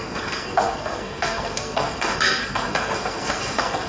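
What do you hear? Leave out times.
A utensil clicking and tapping against a stainless steel pot as it is stirred: irregular light taps.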